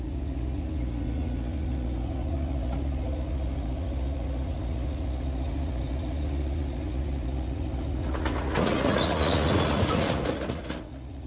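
Avant 850 compact loader's diesel engine running steadily. Near the end, about two seconds of loud rattling as the tipped bucket empties its load into a steel skip.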